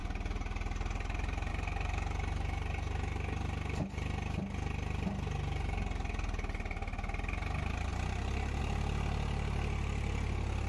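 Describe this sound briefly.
Swaraj 744 FE tractor's three-cylinder diesel engine running steadily at raised revs while its hydraulic lift tips a loaded sand trailer.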